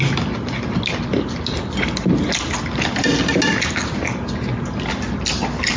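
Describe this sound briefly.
Someone eating a bowl of bulalo (beef bone-marrow soup) with rice: irregular clinks of a utensil on the bowl, sips and slurps of broth, and chewing.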